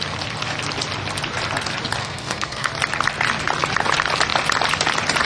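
Spectators applauding: many scattered hand claps that grow denser about halfway through.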